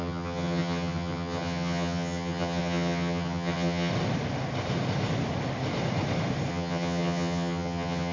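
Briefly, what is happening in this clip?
Seoul Subway Line 7 electric train running across a railway bridge, a steady rumble of wheels on rail that builds gradually as it approaches.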